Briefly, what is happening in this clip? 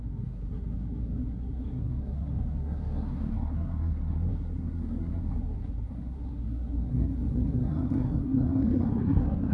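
Motorcycle engine running under way, its revs rising and falling.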